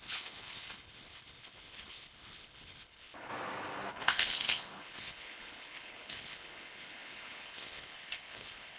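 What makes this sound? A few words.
MIG welder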